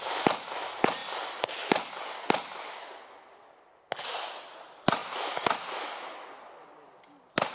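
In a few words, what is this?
pistol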